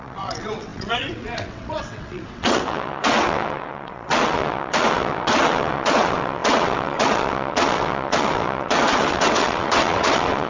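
Pistol shots on an indoor shooting range: a string of about twenty rounds starting about two and a half seconds in, quickening to about three a second, each crack followed by a short echo off the range walls.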